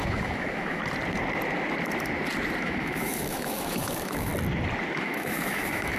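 Choppy sea water lapping and sloshing against a kayak's hull, with wind on the microphone and a light knock about four seconds in.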